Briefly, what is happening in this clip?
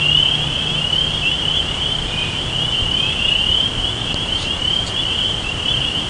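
Dense insect chorus.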